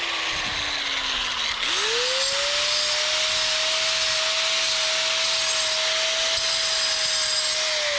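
Handheld electric angle grinder cutting a concrete paver. Its motor whine falls as it coasts down, climbs back quickly about one and a half seconds in as it is triggered again, and holds steady over a gritty grinding hiss. Near the end it falls away again as it spins down.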